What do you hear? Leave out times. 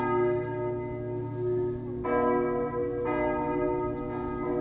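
Church bells of the Lourdes basilica ringing for mass.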